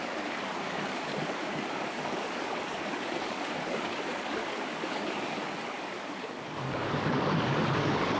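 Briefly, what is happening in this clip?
Small rocky mountain stream running over shallow riffles: a steady rush of water.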